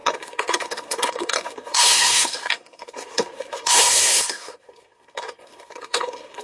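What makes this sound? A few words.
miter saw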